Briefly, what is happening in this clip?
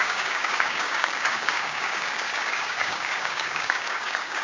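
Audience applauding: dense, steady clapping of many hands at the close of a talk.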